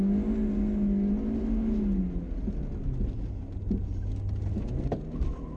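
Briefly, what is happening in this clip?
BMW car engine heard from inside the cabin, driven hard along a twisting road: the engine note climbs under acceleration and falls away at gear changes and lifts for corners, several times over.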